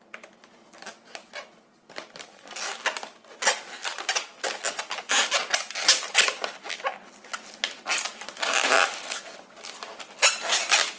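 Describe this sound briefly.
Latex modelling balloons squeaking and rubbing against each other and the hands as they are twisted and squeezed into shape, in quick irregular strokes.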